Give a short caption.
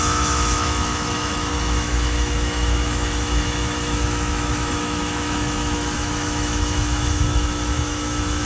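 2006 Heil 3-ton heat pump outdoor unit running during a defrost cycle: a steady compressor hum with a low rumble underneath.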